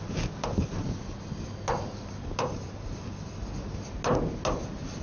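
Chalk writing on a chalkboard: scattered short scratches and taps of the strokes, the loudest about four seconds in.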